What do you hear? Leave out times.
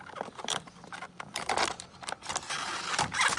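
Stiff plastic blister-pack packaging being handled and pried open by hand: irregular crackles, clicks and knocks of hard plastic, with a few louder bursts of crackling.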